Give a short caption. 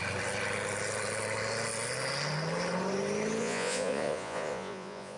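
Road traffic.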